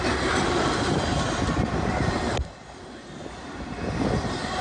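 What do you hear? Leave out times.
Freight train of tank cars, autoracks and covered hoppers rolling past close by, the wheels clattering over the rails with some wheel squeal.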